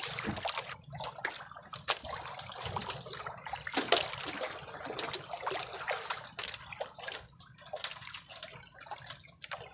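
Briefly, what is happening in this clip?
Sea water lapping and sloshing against the side of a small boat, with irregular small splashes and clicks.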